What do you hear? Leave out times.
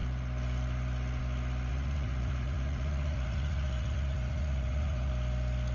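Engine of a grapple-saw crane truck running steadily, powering the boom as it holds a tree trunk.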